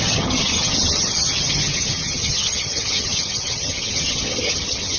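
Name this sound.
garden hose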